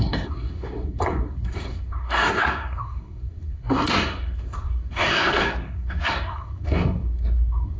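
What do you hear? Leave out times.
Small decorative objects being handled and set down on a shelf.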